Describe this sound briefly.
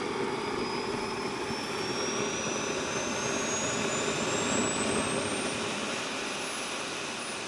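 Jet turbine engine running at high power: a steady roar with a high whine that climbs in pitch, blasting hot exhaust straight down onto a laptop.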